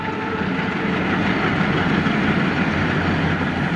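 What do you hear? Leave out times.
Twin WDM-3A ALCO diesel locomotives, each with a 16-cylinder ALCO 251 engine, running under power as they pull a passenger train away.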